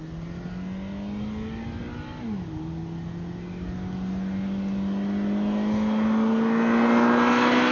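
2013 Subaru BRZ's 2.0-litre flat-four engine accelerating along the road, rising in pitch, shifting up once about two seconds in, then pulling up through the revs again. It grows steadily louder as the car approaches and drops in pitch as it passes near the end.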